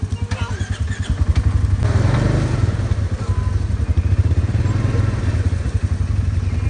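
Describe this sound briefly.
Polaris side-by-side UTV engines idling, a steady low throb.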